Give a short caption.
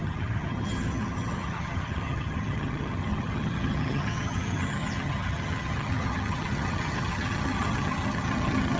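A machine running steadily with a low, even hum, with a few faint ticks over it.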